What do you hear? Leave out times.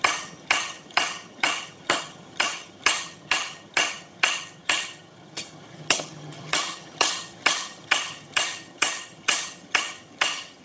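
Hand hammer forging a hot knife blade on a flat-topped block of mild steel used as an anvil.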